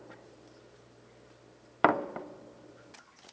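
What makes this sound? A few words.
dishes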